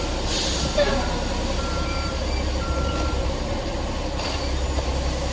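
Heavy concrete mixer truck running with a steady low rumble while a back-up alarm beeps four times, about once a second, then stops.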